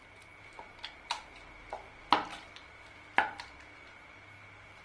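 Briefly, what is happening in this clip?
Hand masher pressing boiled pumpkin in a plastic bowl: soft knocks against the bowl's bottom.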